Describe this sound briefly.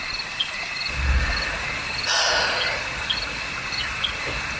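Night-time nature ambience: a steady insect trill with regular faint chirps.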